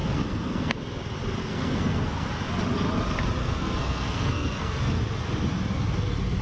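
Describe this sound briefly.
Motorcycle engine running at low road speed, heard from the rider's seat with steady wind rumble on the microphone.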